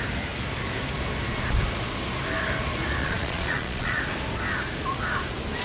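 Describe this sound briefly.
Birds chirping in short, scattered calls over a steady background hiss.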